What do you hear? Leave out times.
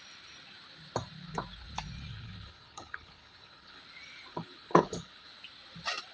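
Scattered small clicks and taps of hands and hand tools working component leads and copper wire on a wooden circuit board.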